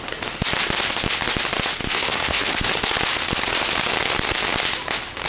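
Firework fountains spun on poi, hissing steadily and crackling with rapid, irregular pops. The sound jumps up loudly about half a second in.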